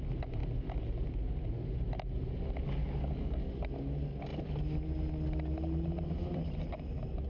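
1982 Mazda RX-7's two-rotor rotary engine pulling hard, heard from inside the cabin. Its note climbs steadily in the middle as the car accelerates between cones.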